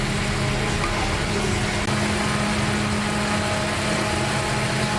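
Silkworm pupae deep-frying in a large wok of hot oil over a gas burner: a continuous sizzling hiss under a steady, engine-like hum.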